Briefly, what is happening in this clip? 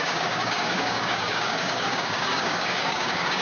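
Steel roller coaster train rolling along its track overhead, a steady rolling noise.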